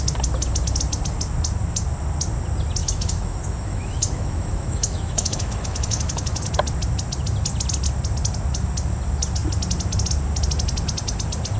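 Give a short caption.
Male indigo bunting singing in repeated high, quick phrases, over a steady high-pitched insect buzz.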